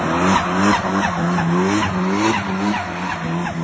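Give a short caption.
Cars doing donuts and a burnout: an engine revving up and down again and again over squealing tires.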